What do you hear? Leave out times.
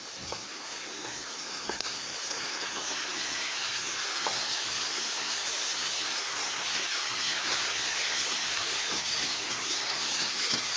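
Water pouring from a pipe spout into a stone channel: a steady gushing splash that grows louder.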